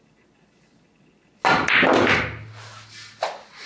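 Pool shot with a Fury cue: the cue tip strikes the cue ball about one and a half seconds in, followed at once by a sharp ball-on-ball click. The object ball then rattles into a pocket and rolls away with a low rumble, and another knock of the balls comes near the end.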